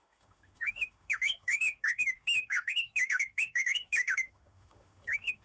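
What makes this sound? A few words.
bulbul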